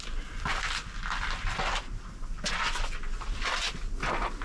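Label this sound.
footsteps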